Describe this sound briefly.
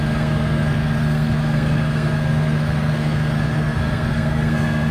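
1962 Hiller UH-12E helicopter in cruising flight, heard from inside the cockpit: its Lycoming VO-540 piston engine and rotor make a steady drone with a constant low hum.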